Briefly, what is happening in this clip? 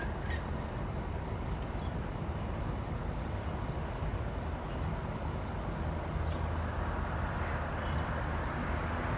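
Alstom X'Trapolis electric train standing still, its onboard equipment running with a steady hum.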